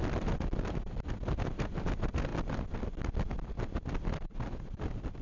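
Loud, irregular wind buffeting on the microphone of a camera riding on a motorcycle at road speed, over the rumble of the bike's engine and tyres.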